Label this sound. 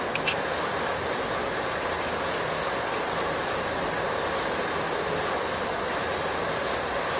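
background noise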